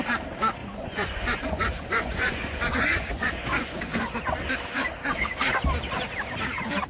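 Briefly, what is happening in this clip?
A flock of white ducks quacking, and later meat chickens (broilers) calling in their pasture pen.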